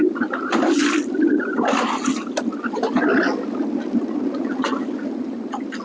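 Choppy lake water lapping and slapping against a boat's hull, with a few louder slaps in the first half.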